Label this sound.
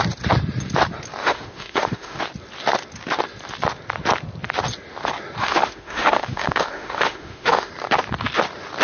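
footsteps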